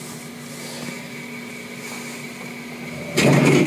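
Elevator cab humming steadily with a faint whine as it stops at a floor, then about three and a half seconds in the elevator doors slide open with a louder rumbling rattle.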